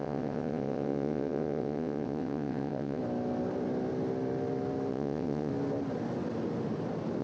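Bajaj Pulsar RS200's single-cylinder engine accelerating through the gears with clutchless upshifts. The engine note climbs steadily, then drops sharply about three seconds in and again about six seconds in as each higher gear goes in.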